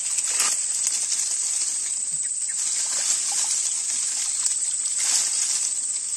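Steady high-pitched insect chirring, with faint water sloshing and a single click just after the start.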